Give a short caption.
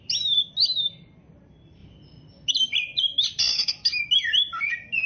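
Black-breasted oriental magpie-robin (kacer) singing: long, varied phrases of whistles and harsh squawky notes, broken by short pauses.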